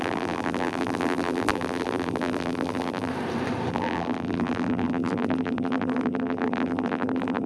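Sport truck race engines running on a short oval track: a steady, loud engine drone whose pitch sags slightly in the middle and rises again.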